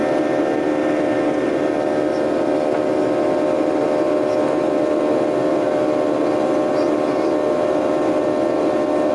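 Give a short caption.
Jet airliner cabin noise during the climb after takeoff: a steady hum with several engine tones in it.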